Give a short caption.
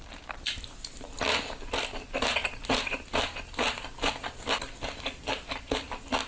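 Close-miked eating.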